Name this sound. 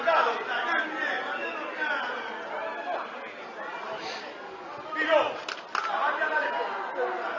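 crowd chatter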